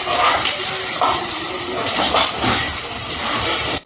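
Shallots, green chillies and curry leaves sizzling in hot oil in a small pan, with a metal spoon stirring and clinking against the pan a few times. The sound cuts off abruptly near the end.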